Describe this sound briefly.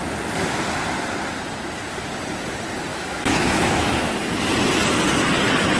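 Gulf of Mexico surf breaking on a sandy beach.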